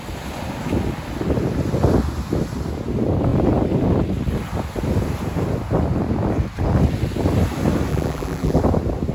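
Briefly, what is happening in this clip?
Sea surf breaking and washing over a pebble beach, surging in waves, with wind buffeting the microphone.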